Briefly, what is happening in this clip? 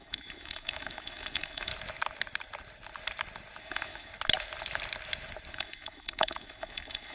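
Irregular sharp clicks and crackles of spray and water drops hitting a GoPro's sealed waterproof housing, over a faint steady hum.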